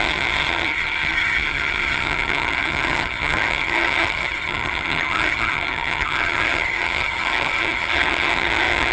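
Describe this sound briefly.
Dirt late model race car's V8 engine running hard at speed, heard from inside the cockpit, with wind and chassis noise mixed in.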